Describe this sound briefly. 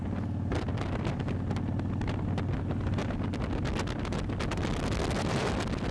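Motorcycle engine running steadily at cruising speed, with wind buffeting the microphone.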